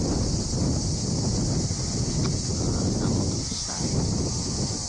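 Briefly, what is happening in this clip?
Wind buffeting the camcorder's microphone in a loud, uneven rumble, with a steady high hiss above it.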